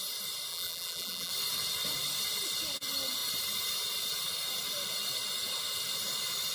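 Small 10¼-inch gauge steam locomotive letting off steam, a steady even hiss that briefly drops out twice.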